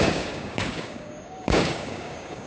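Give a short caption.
Aerial fireworks going off in quick succession.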